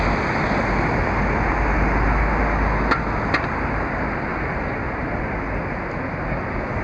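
Steady city road-traffic noise from passing cars and buses, with two sharp clicks about half a second apart near the middle.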